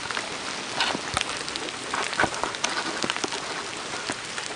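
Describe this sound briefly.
Steady rain falling on wet pavement, an even hiss sprinkled with many small drop ticks and a few louder ones.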